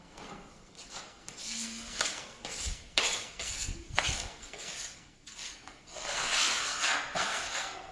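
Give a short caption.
A wall being sanded by hand with a sanding pad, in repeated uneven strokes of rasping hiss.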